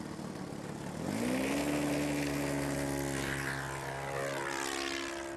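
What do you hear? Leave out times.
Engine of an RC aerobatic model airplane throttling up for takeoff.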